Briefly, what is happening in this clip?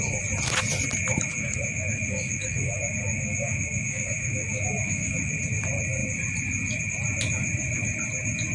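Steady high-pitched chirring of night insects in two constant tones, over a low background rumble.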